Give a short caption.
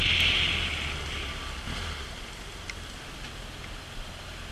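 BMW F800GS parallel-twin engine on a dirt track, easing off.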